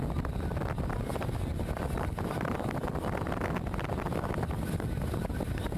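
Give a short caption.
Steady wind rumble on the microphone over the noise of a small boat at sea, with frequent short buffets.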